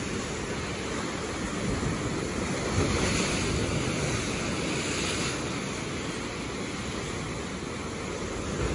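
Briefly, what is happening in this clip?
Heavy sea surf at high tide breaking against rock cliffs and washing through a rocky cove: a continuous rush of churning water.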